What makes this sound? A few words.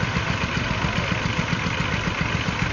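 tractor engine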